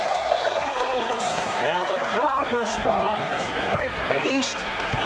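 Basketball arena sound: a steady crowd din with sneakers squeaking on the hardwood court in many quick chirps from about one and a half seconds in, and a basketball being dribbled.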